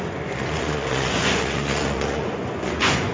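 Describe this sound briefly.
Thin plastic carrier bag rustling and crinkling on and off as a hand rummages in it and pulls out a bunch of red amaranth leaves.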